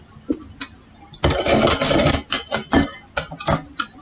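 Crisp pizza being torn apart by hand on a plate: sharp clicks and a crackling stretch about one and a half seconds in, then a few separate clicks.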